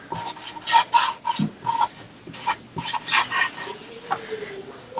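Black felt-tip marker drawing on a brown cut-out, faint and scratchy, in a string of short strokes about three a second as small flowers are doodled.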